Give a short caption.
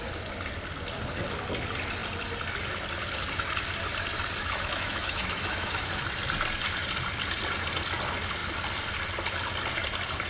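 Steady trickling, rushing water from the soundtrack of a projected film of a boat on a lake.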